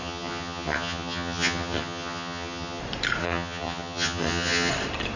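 A person chewing a mouthful of garlic bread, with a few short, crisp crunches now and then.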